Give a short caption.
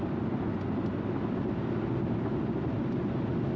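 A car driving.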